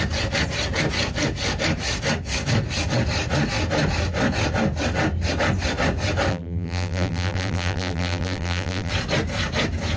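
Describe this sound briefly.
Wipro folding saw cutting through a wooden block in quick back-and-forth strokes, a steady rasping broken by several short pauses.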